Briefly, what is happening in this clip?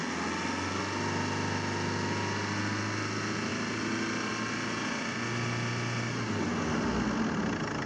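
Mazda BT-50's 2.5-litre WL four-cylinder turbodiesel running at high revs, steady and loud.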